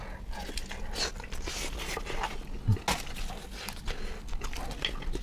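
Close-miked eating of roasted sheep's head: chewing and lip smacking, a run of irregular wet clicks with one sharper click about three seconds in.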